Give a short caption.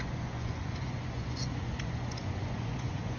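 Steady low hum with a few light clicks and taps as the opened antenna's metal base and circuit board are handled.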